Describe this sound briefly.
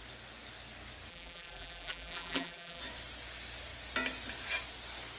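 Ribeye steaks sizzling in a cast-iron skillet: a steady frying hiss.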